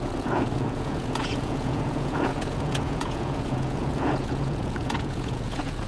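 Steady engine hum and tyre noise inside a car driving on a wet road. A sharp click comes about every two seconds, with a softer swish midway between each pair.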